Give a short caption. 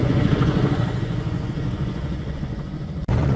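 Firefighting helicopter with a water bucket slung beneath it, flying low overhead.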